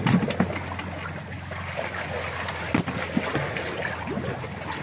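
Steady sea and wind noise with a few sharp knocks and clicks from tuna being handled and moved into a plastic tub; the loudest knock comes about two and a half seconds in.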